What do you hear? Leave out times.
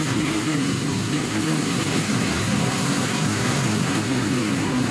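Gasoline walk-behind lawn mower running steadily while mowing.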